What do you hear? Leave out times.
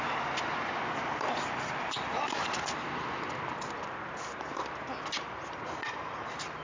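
Tennis balls struck with rackets in a rally on a hard court.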